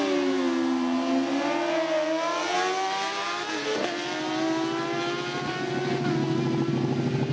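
Two litre-class sport bikes launching hard off a drag-strip start line, their engines revving high and climbing in pitch through the gears, with a sharp gear change about three and a half seconds in. In the second half a steadier engine drone holds.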